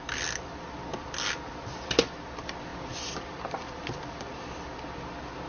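A handheld tape runner laying adhesive on a cardstock panel: four short passes within the first three and a half seconds, with a sharp click a little after two seconds in.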